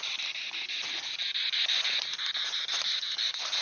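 Spirit box sweeping through radio frequencies: a steady hiss of radio static chopped by rapid, regular clicks as it jumps from station to station.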